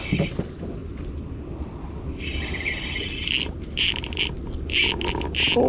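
Insects chirping in short repeated bursts over a low steady hum. Near the end comes a louder single tone that glides steadily downward.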